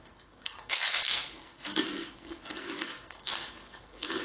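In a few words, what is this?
chewing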